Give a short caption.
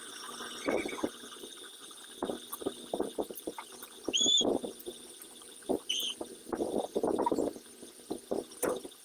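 Rustling, scratchy handling sounds of hair and cloth socks being wrapped and tied, coming in irregular bursts.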